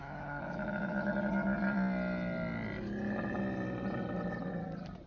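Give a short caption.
A camel groaning.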